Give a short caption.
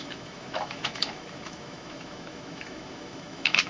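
Scattered light clicks of a monkey picking nuts out of a can and eating them.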